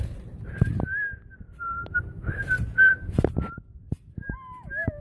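A person whistling a tune in short, high, wavering notes, with a lower falling note near the end. Scattered thumps and rustles from bouncing on a trampoline and handling the phone run under it.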